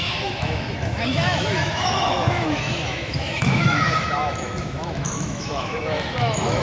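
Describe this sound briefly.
A basketball bouncing on a hardwood gym floor during a youth game, amid continual shouting and chatter from players and spectators in the large gym.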